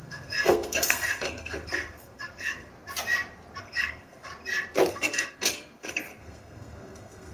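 Steel wires being handled and lined up at a lever bar shear, with two sharp metallic knocks about half a second in and again past halfway, over a steady series of short high chirps, about three a second.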